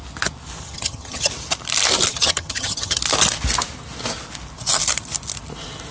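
Wrapper of a baseball card pack crinkling and tearing in two bursts, about one and a half seconds in and again about four and a half seconds in, between light clicks of cards being handled.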